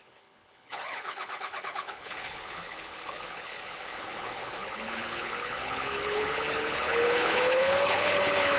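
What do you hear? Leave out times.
Komatsu WA320-6 wheel loader's Cummins diesel engine running as the loader drives up and past.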